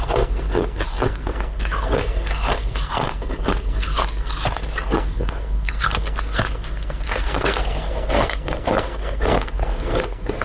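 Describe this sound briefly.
Crushed ice being bitten and chewed.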